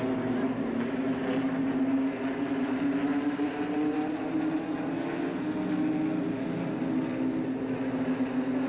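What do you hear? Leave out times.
A pack of late-model stock cars running their V8 engines at a steady caution pace, the drone slowly rising and falling in pitch as the cars go round.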